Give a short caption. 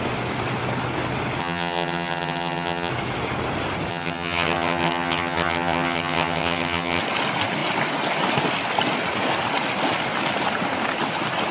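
Muddy flash-flood water rushing over rocks in a wadi, a steady loud rush.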